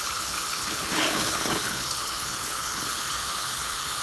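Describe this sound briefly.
Bathroom sink tap running into soapy water while a foam sponge is scrubbed and squeezed in the suds, with several louder stretches of squelching and splashing.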